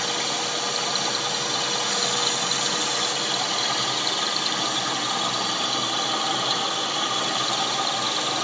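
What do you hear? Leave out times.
Milling machine running with an end mill cutting metal.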